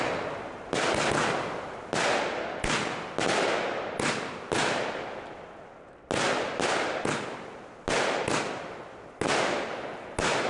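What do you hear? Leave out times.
Röder Billich & Willich No. 5 firework battery going off.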